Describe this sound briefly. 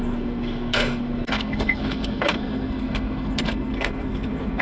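Metal mold parts and small hardware clinking and clattering on the bench as bait molds are taken apart and the pieces set aside: a dozen or so sharp clinks, some ringing briefly, over a steady low hum.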